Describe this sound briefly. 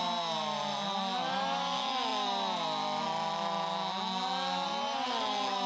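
Chainsaws running flat out through upright logs in a chainsaw race, the engine pitch dropping as each cut bites and rising again as it clears, over and over.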